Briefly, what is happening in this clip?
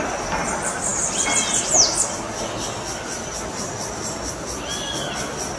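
Insects, crickets or cicadas, trilling high and steady with a fast, even pulse. A few short bird chirps come over it.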